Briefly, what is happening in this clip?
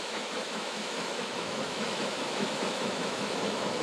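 Water gushing through the upper gates of a canal lock into the chamber below, a steady rushing.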